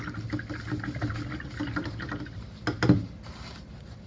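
A paintbrush swished and rinsed in a cup of water, a rhythmic liquid patter, with a louder clunk about three seconds in.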